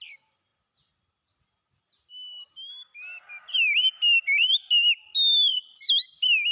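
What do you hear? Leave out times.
Oriental magpie-robin singing.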